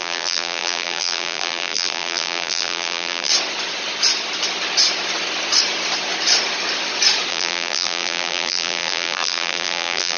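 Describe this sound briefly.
Automatic saw-sharpening machine grinding a wide bandsaw-mill blade.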